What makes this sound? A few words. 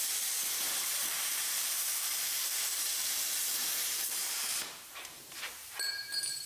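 plasma cutter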